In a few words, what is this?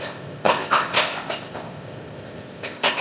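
rowing machine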